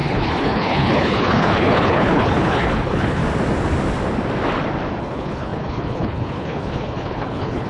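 Sea waves washing in, with wind rumbling on the microphone; the wash swells about a second in, then eases.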